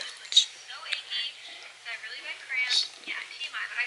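Soft, quiet whispering, with a few faint high-pitched voiced sounds about a second in and again between two and three seconds in.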